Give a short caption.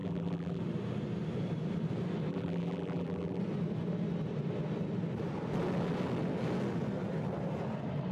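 Jet dragsters' jet engines running loud and steady on the starting line.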